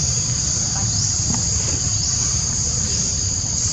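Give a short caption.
A steady, high insect chorus with a regular pulsing running through it, over a low steady rumble.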